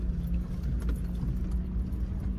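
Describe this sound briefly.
Suzuki Jimny engine running steadily, heard from inside the cabin as the car crawls along a rough dirt track, with frequent rattles and knocks from the body and loose items over the bumps.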